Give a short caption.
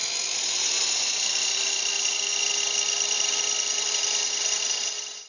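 Electric miter saw switched on.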